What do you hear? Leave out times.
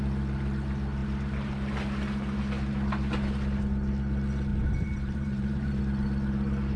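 Small fishing boat's engine running steadily, a low even hum with a few faint clicks over it.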